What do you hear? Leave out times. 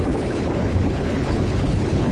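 Freight cars rolling past at speed close by: a steady, loud rumble and rattle of steel wheels on rail, with quick wheel clacks running through it.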